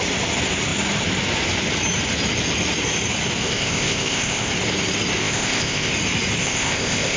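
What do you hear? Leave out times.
Twin ALCO WDM-3D diesel locomotives, with ALCO 251 V16 engines, sounding their multi-tone horns.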